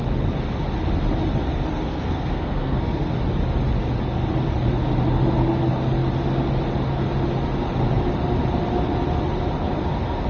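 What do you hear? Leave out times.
Car cabin noise while driving on a narrow paved lane: a steady engine hum with tyre and road noise.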